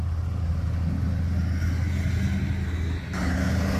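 Tractor diesel engine running with a steady low drone. About three seconds in it gets louder and rougher as the tractor drives past.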